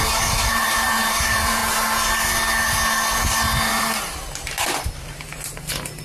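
Handheld electric heat gun blowing hot air over vinyl wrap film to soften it. It runs steadily with a slight whine and switches off about three and a half seconds in, followed by a few faint clicks.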